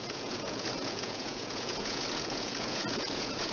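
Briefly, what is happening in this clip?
Car tyres running over a gravel road.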